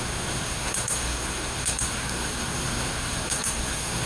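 Computer mouse button clicked three times, each click a quick press-and-release pair, about a second apart.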